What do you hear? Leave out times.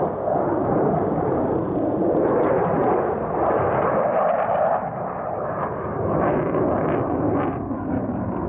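Jet aircraft flying overhead: a loud, rough engine noise that swells and eases several times as the plane passes.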